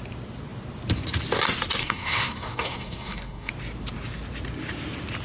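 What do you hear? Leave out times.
Small Allen wrenches clicking and scraping in the holes of a stainless faucet spray head as they pry its aerator cap out. Faint, scattered ticks.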